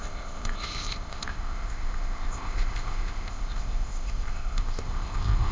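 Zetor 10145 tractor engine running steadily, heard from inside the cab, with scattered clicks and rattles from the cab. The engine note grows louder about five and a half seconds in.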